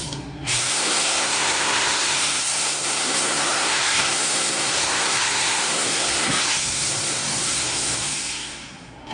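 Water from a Dyson Airblade Tap running briefly over hands. About half a second in, the tap's built-in hand dryer cuts in with a loud, steady rush of air blown from its side arms, which fades away near the end.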